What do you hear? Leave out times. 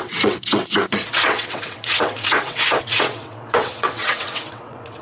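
Chinese cleaver slicing vegetables on a wooden cutting board: a fast, even run of knife strokes striking the board.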